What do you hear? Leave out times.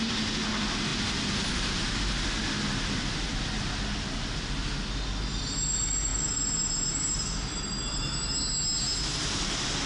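RATP MP05 rubber-tyred metro train braking into the station.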